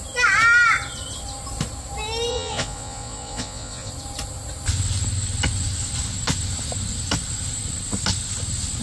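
Two short arching animal calls in the first few seconds. From about halfway through comes a steady low hum with sharp knocks, roughly one a second.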